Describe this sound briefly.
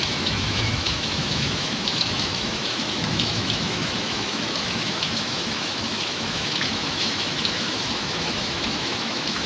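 Steady rain falling.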